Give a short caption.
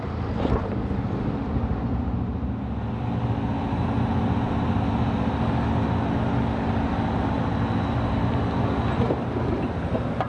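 Four-wheel-drive vehicles crawling slowly over sandstone slickrock: engines running at low revs, with tyres crunching and popping on rock and grit.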